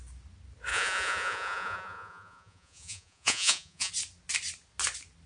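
A deck of tarot cards being shuffled by hand: a soft rush of sliding cards for about a second and a half, then a quick run of light card clicks and taps.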